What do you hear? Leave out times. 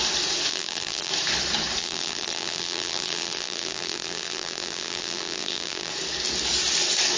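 Sliced onions sizzling in a stainless steel pot while a wooden spatula stirs and scrapes them.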